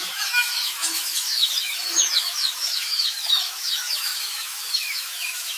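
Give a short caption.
Many small birds chirping continuously in a dense chorus of quick high notes.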